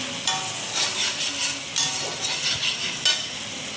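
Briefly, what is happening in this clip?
A spiced curry is stirred with a spatula in a kadai over a softer sizzle, with scattered scraping clicks.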